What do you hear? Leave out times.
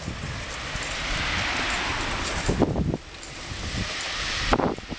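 Wind buffeting the microphone of a camera on a moving bicycle, in low, uneven gusts, over the sound of road traffic alongside.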